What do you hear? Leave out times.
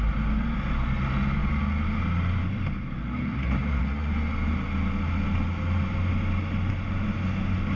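Motorcycle riding downhill through bends: a steady low rumble of engine and wind on the mounted camera, with the engine note gliding gently up and down.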